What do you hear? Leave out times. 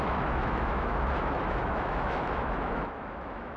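Rocket main engines firing at liftoff, a loud, steady rumble.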